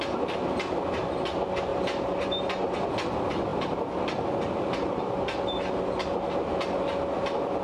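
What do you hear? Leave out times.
Izuhakone Railway 1300 series electric train heard from inside the car while running: a steady running noise with strong air-conditioning, and a whine that rises slowly in pitch as the train gathers speed.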